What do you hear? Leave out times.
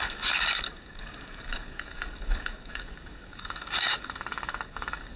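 Airsoft electric guns firing full-auto bursts: four short bursts of rapid rattling shots, the last the longest, with a few single sharp clicks between them.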